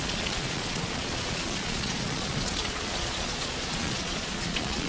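Rain falling steadily, a soft, even hiss.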